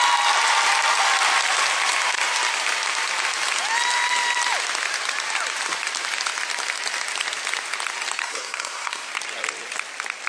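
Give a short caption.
Large audience applauding and cheering.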